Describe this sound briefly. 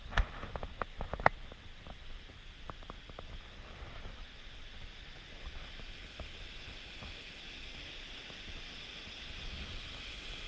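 Steady rush of a mountain stream running over rock.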